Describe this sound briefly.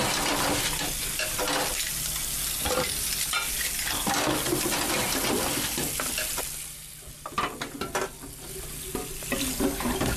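Kitchen tap running hard into a sink full of dishes.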